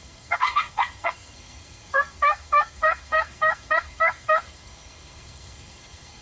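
Turkey calling: a quick run of four or five sharp notes, then a series of nine evenly spaced yelps, about four a second, each note breaking from high to low.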